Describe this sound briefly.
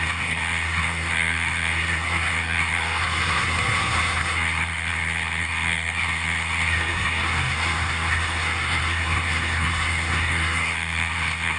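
Paramotor engine and propeller running steadily at cruise power, heard up close from the pilot's own rig as a constant drone.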